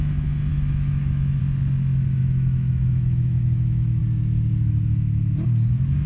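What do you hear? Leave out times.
1992 Yamaha Vmax 1200's V4 engine through Delkevic slip-on exhausts, heard from the rider's seat. It runs steadily.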